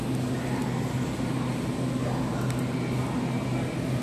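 Metal shopping cart being pushed along a hard store floor, its wheels giving a steady low rumble.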